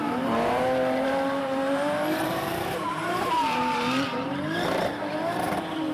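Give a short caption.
Several drift cars' engines revving up and down over and over, several at once, as they spin their rear tyres in donuts, with tyre squeal and skidding mixed in.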